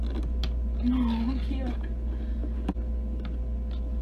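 Scattered light taps and clicks of a cat's paws and claws against the glass of a lizard terrarium, with one sharper knock about three seconds in, over a steady low hum.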